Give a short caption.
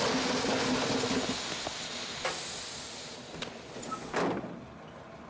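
Garbage truck machinery.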